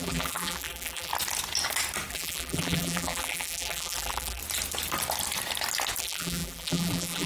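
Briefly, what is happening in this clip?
Sticky slime mixed with clay and small beads being squeezed, stretched and folded by hand, giving a continuous run of wet squelches, pops and crackles.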